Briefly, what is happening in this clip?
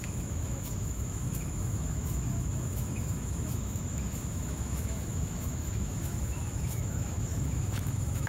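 Steady high-pitched insect chirring with scattered soft clicks and pats of hands working moist coconut dough in a clay pot.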